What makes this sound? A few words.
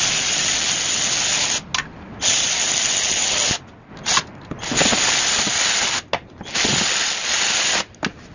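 spray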